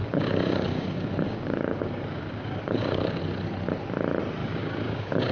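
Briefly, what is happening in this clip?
Domestic cat purring steadily.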